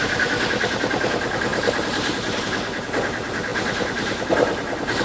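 A boat's engine running steadily under way, heard on board, with a slightly pulsing high whine over a steady rush, and a small knock about four seconds in.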